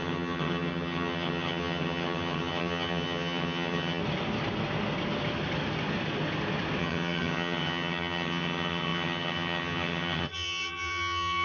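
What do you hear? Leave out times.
Diesel-electric locomotive engine running steadily at close range.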